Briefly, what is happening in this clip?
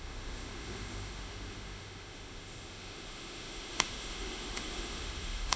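Small knife blade tapping down on a plastic cutting board while dicing shallots.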